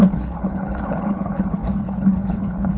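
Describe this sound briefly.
Steady rush of wind and tyre noise picked up by a bicycle-mounted camera while riding on an asphalt highway, with three brief knocks from bumps.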